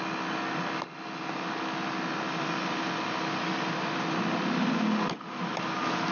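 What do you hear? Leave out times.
A steady background hum with several faint steady tones.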